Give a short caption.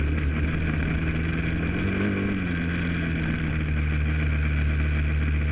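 2008 Honda XR650L's single-cylinder four-stroke engine under way, its pitch rising and falling with the throttle.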